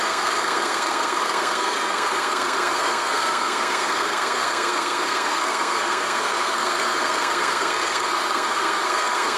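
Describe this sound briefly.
Steady mechanical whirr of a home-movie film projector running.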